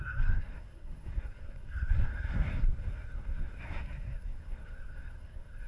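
A German Shorthaired Pointer running with a GoPro on its chest harness: irregular muffled thuds of its paws and body against the camera, with the dog's breathing and wind on the microphone. The heaviest thumps come about one and a half to two and a half seconds in.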